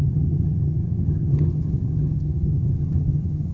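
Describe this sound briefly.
Steady low rumble of a car on the move, heard from inside the cabin: road and engine noise, with a few faint clicks.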